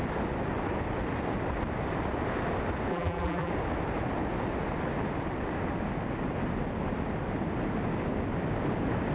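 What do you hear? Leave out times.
Steady rush of wind and road noise from a car driving up a winding mountain road, picked up by a vehicle-mounted action camera. No clear engine note stands out, and the level stays even throughout.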